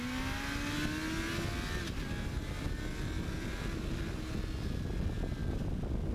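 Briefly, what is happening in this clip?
2001 Yamaha FZ1's inline-four engine accelerating through its stock muffler.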